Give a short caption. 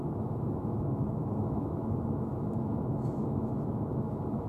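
Car driving at road speed, heard from inside the cabin: a steady low rumble of engine and road noise.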